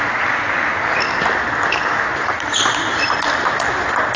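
Table tennis rally: the plastic ball clicking sharply off the players' rubber-covered paddles and the table in quick succession, starting about halfway in, over a steady hiss of hall ambience.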